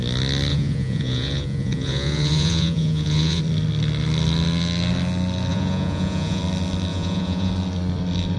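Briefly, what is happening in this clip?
Yamaha TT-R50's small single-cylinder four-stroke engine running as the dirt bike is ridden, its pitch rising and falling repeatedly with the throttle, over a steady low hum.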